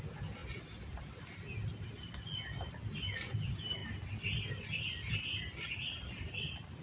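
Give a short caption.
Insects, likely crickets, droning steadily at a high pitch over a low background rumble.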